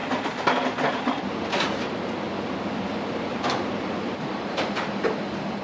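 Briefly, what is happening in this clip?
Restaurant kitchen at work: a steady rushing background noise with sharp clinks and knocks of utensils and dishes now and then.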